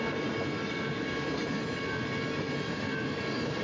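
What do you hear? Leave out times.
Double-stack intermodal freight cars rolling steadily past over a grade crossing, their wheels clicking over the rails, over a steady high-pitched tone.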